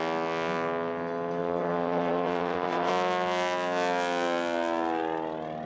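Aerobatic biplane's piston engine and propeller running hard through a diving manoeuvre, the engine note falling and then rising again as power and distance change, and dropping in level near the end as it passes low.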